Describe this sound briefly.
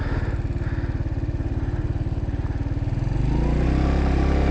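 BMW G310GS single-cylinder motorcycle engine running steadily as the bike rides over a rocky dirt track.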